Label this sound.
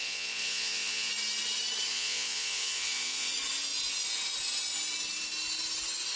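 bandsaw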